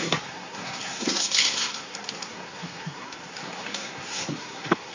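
A tower fan in its plastic and foam wrapping being slid out of a cardboard box: rustling and scraping, with a few light knocks.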